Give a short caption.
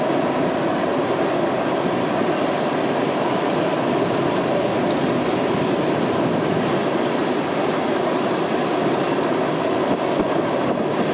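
BNSF coal train's hopper cars rolling past: a steady rumble and clatter of steel wheels on the rails.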